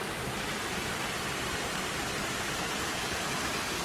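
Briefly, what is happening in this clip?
Waterfall cascading down over rocks.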